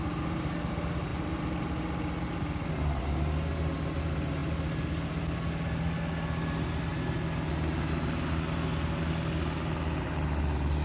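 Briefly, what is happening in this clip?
Diesel farm tractor engine running steadily under load while it pulls a tiller through a wet paddy field.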